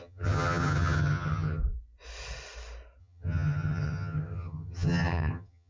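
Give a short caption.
A man breathing slowly and deeply into a close microphone: two long breaths in and out.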